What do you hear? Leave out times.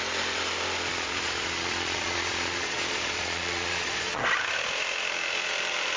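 Irregular knocking and clattering as aluminium gutters and trim are pried off a wooden porch roof.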